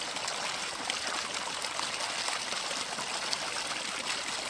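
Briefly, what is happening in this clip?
Water running steadily, an even trickling rush that holds constant throughout with no breaks.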